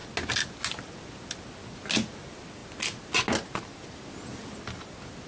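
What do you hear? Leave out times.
Sharp clicks and taps of a metal tool on a small eight-pin LA6355 chip as it is pulled from the Casio VL-1's circuit board to be replaced.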